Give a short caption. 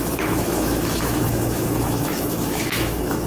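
A pot of macaroni in salted water boiling on a gas stove.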